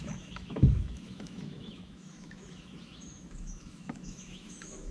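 Small birds chirping faintly over low outdoor background noise, with one heavy thump about a second in and scattered light clicks and knocks.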